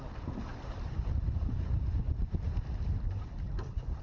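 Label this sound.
wind noise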